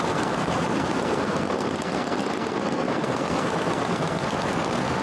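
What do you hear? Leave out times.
Sustained automatic gunfire from machine guns firing tracer rounds into the night sky: a dense, unbroken rattle of many rapid shots.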